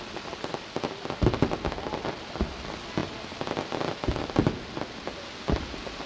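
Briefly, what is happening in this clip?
Aerial firework shells bursting.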